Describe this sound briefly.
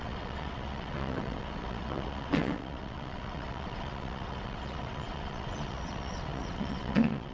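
Semi-truck diesel engine running steadily.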